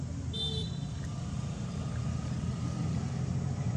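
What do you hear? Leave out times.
Steady low rumble of motor traffic or an engine running nearby.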